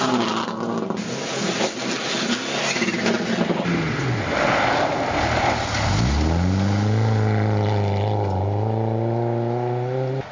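Rally car engines at full throttle on a gravel stage. First a car running hard as it jumps a crest. Then a Volvo saloon's engine falls in pitch as it slows into a bend, and climbs and holds high as it accelerates away on loose gravel. The sound changes abruptly at the video cuts.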